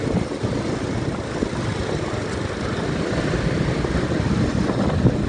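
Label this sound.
bus engine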